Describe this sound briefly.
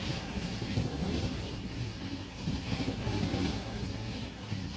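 Indian Railways train rushing past at speed, a loud, dense rumble.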